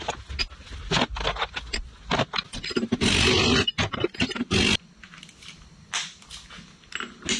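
Tools clinking and knocking on the HJ45 differential's pinion housing and flange, with a loud rattling burst of about a second from a cordless impact wrench on the pinion nut near the middle and a shorter burst just after. This is the pinion nut being run up before the bearing preload is checked.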